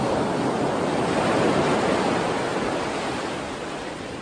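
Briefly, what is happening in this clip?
Ocean surf breaking on a beach.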